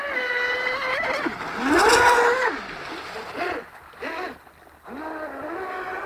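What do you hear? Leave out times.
Radio-controlled hydroplane's 3200KV brushless electric motor whining at speed, its pitch rising and falling with the throttle.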